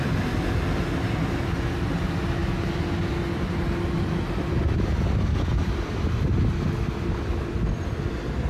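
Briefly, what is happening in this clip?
Outdoor city ambience at night.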